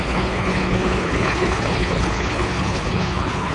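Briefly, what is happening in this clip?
Road traffic passing close by on a bridge: a steady rush of car tyres and engines.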